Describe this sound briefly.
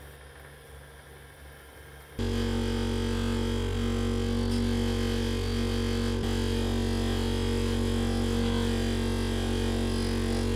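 A drill press spins a rust-pitted metal vacuum-cleaner flange while a strip of abrasive is held against it. A steady motor hum mixes with the rasp of sanding.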